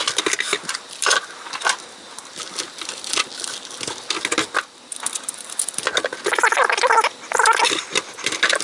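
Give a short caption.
Ethernet cables and their plastic-wrapped coils being handled: rustling and crinkling with scattered small clicks and clacks as plugs are pushed into the recorder's ports and cameras are moved on the desk.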